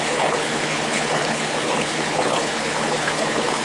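Water bubbling and gurgling in an aquarium tank, with scattered small ticks over a steady hiss and an electrical hum.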